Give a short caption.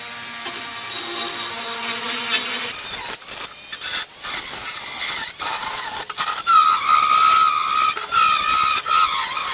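Flexible-shaft rotary tool grinding a cast-metal balance part with a small abrasive bit.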